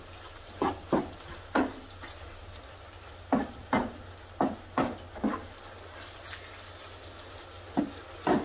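Wooden spoon knocking and scraping against a frying pan while breaking up and stirring ground beef: a dozen or so irregular clacks, the loudest about one and a half seconds in and near the end.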